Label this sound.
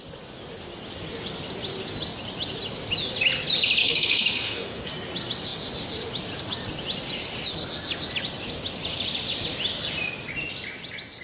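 bird ambience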